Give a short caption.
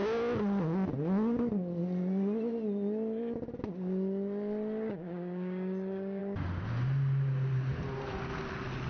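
Rally cars driven hard on a loose-surface stage, three in turn, with the engine note repeatedly climbing and dropping as they rev, change gear and lift for corners.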